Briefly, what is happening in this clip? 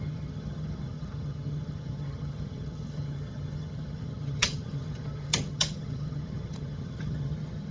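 A steady low mechanical hum, like a motor or engine running.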